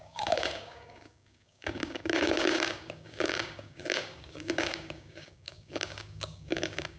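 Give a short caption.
Close-miked crunching of a soaked earthen piece being bitten and chewed in the mouth, earthen-pica eating.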